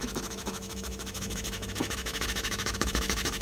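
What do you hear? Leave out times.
A small RC car suspension part rubbed back and forth on a sheet of fine sandpaper: a quiet, continuous scratchy rasping of many short strokes. The part is being sanded smooth so that it stops catching.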